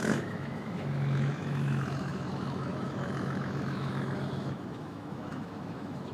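An engine droning steadily with a low hum, which cuts off abruptly near the end, after a single sharp knock just after the start.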